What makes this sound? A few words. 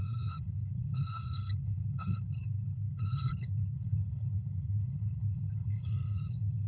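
bird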